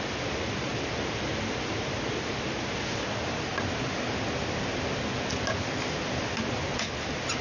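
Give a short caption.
Steady rushing of a nearby river.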